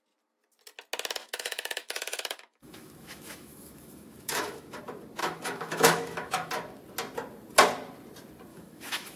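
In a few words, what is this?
air tool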